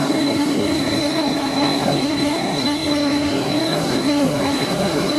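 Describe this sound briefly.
CNC oscillating knife cutter running as it cuts cardboard: a steady, vacuum-like machine drone with a constant high whine and a lower buzzing hum that drops out briefly a few times.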